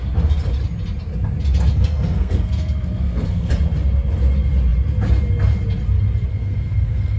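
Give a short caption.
Iyo Railway Moha 5000 low-floor tram running on street track, heard from inside the car.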